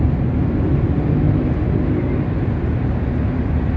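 Steady low rumble of city traffic, with the call to prayer (azan) from mosque loudspeakers faint and distant over it.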